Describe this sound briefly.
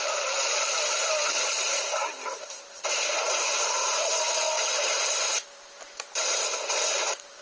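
Film soundtrack, mostly speech, playing from a screen's speakers and picked up by a phone.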